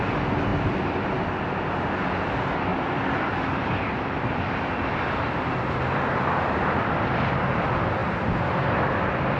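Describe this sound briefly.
Boeing 777-300ER's twin jet engines at takeoff power as the airliner rolls, lifts off and climbs away.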